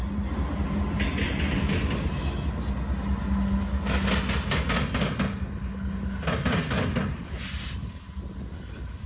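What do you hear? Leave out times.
BNSF diesel locomotive working as a rear distributed-power unit, under power shoving the train as it passes close, with a steady engine drone over a deep rumble.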